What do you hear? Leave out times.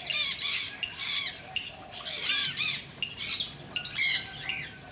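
Pet birds squawking and chattering, a long run of short, high-pitched calls coming in uneven clusters.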